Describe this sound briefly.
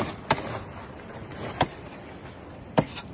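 Hammer blows on a steel chisel bar set into the rock, breaking out mineralised ore by hand.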